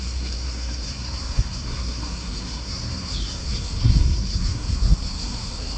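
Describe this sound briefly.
Wind buffeting the microphone outdoors as a steady low rumble, over a constant high insect hiss.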